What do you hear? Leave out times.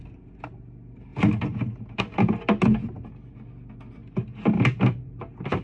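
Hard plastic knocks and clicks from an upright vacuum cleaner being handled, its clear dust canister and body shifted and tapped: a string of separate sharp knocks, several in quick clusters, with the motor not running.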